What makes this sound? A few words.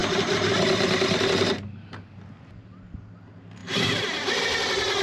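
cordless drill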